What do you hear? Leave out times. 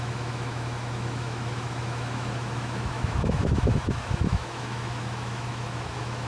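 1980s Envi-Ro-Temp 12-inch oscillating desk fan running on high speed, with a steady motor hum under the rush of air.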